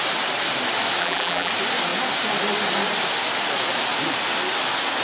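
Waterfall pouring down a rock face into a plunge pool: a steady, even rushing hiss.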